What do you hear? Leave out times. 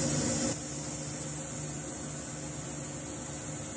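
Steady hum and hiss of a desktop laser cutter's exhaust fan and pumps running.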